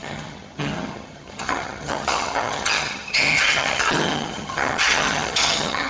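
Table tennis rally: the plastic ball clicking off rubber paddles and bouncing on the table in a quick, uneven series of sharp ticks.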